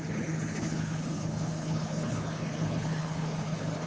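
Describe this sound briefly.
Kubota BX2350 compact tractor's three-cylinder diesel engine running steadily under load, driving a rear-mounted brush mower through thick weeds and brambles.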